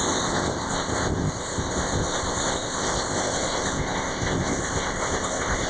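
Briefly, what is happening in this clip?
Steam-powered, belt-driven threshing machine running steadily while threshing oats, a continuous mechanical din with straw blowing out of its stacker pipe.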